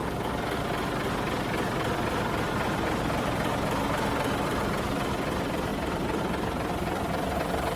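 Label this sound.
truck engine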